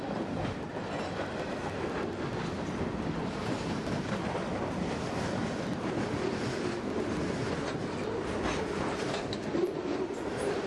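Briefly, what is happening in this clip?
Freight train cars rolling past close by over a short steel bridge: a steady rumble of wheels on rail, with irregular clacks as the wheels cross the rail joints.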